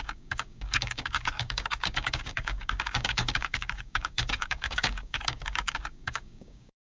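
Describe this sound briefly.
Keyboard typing.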